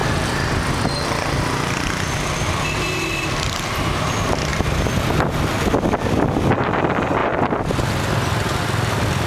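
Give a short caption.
Busy street traffic heard from the back of a moving motorbike: steady engine and road noise with wind on the microphone, and several short motorbike horn toots scattered through.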